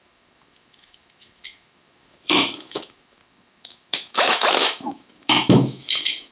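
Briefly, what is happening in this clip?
Sharp plastic clicks and clacks of a solar street light's parts being handled and snapped together. They come in scattered bursts.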